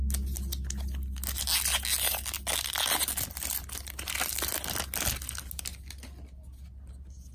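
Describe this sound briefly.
Foil wrapper of a Magic: The Gathering booster pack torn open and crinkled by hand.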